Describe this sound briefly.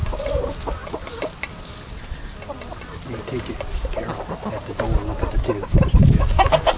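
Backyard chickens clucking softly.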